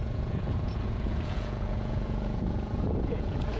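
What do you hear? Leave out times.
A boat's motor running steadily, a low hum with a continuous rumble, joined by a few brief knocks.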